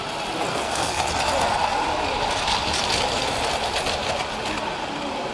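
Hornby Dublo OO-gauge model train running on metal track, its wheels rumbling with rapid clicks. It grows louder as it passes close by, from about half a second in to about four seconds in.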